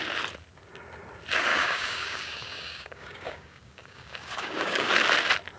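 Clothing and gear scraping and rustling over sandy, gritty dirt as a person low-crawls forward, in three separate pulls of a second or so each with pauses between.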